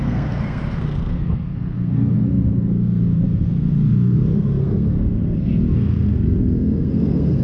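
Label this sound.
motorcycle engine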